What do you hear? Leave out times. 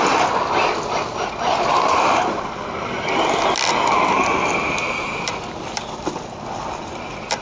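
1/8-scale electric RC car with a Castle Sidewinder 8th-scale 2200 kV brushless motor, driving on gravel: motor whine and tyres crunching through loose gravel swell and fade as it speeds past and away, several times over. Sharp clicks and ticks are scattered throughout.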